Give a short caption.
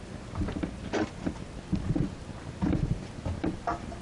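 Scattered soft knocks and rustles of a camera being handled and moved about.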